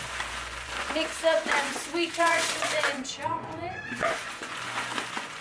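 Hands rummaging through wrapped candy in a cauldron, the wrappers crinkling and rustling, with one sharp click about four seconds in.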